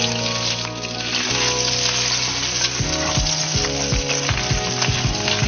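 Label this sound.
frying food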